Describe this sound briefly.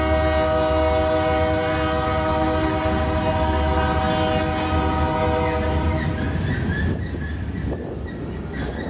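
BNSF diesel freight locomotives passing with the air horn held steadily over the engines' low rumble.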